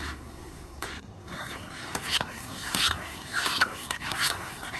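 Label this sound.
kitchen utensil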